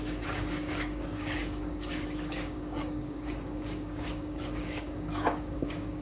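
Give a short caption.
Chopsticks stirring and scraping through glutinous rice flour in a stainless steel bowl, in a run of scratchy strokes.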